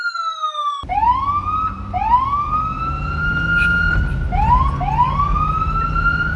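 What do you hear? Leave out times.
Police siren wailing.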